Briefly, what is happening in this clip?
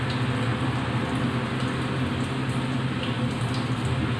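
Raw squid being cleaned by hand over a stainless-steel colander: soft wet handling against a steady background hum.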